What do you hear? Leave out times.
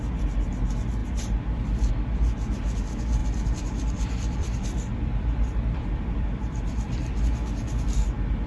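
Fine-toothed black plastic comb scratching along a hair part on the scalp in many quick, short strokes, lifting dandruff flakes from a dry, flaky scalp. A steady low hum lies underneath.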